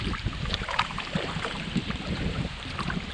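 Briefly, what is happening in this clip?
Braca VII kayak paddle blades dipping into river water on alternate sides, each stroke making a short splash, with wind rumbling on the microphone.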